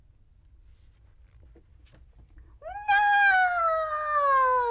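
A person's voice yelling one long, drawn-out "Nooooo!" in the pigeon's voice, starting about three seconds in. It begins high and slides steadily down in pitch.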